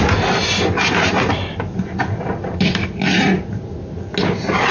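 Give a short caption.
Handling noise of power cords being dragged and rubbed, with irregular knocks and clicks as an electrical plug is pulled and moved to another outlet.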